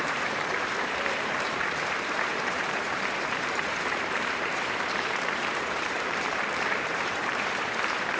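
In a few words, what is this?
audience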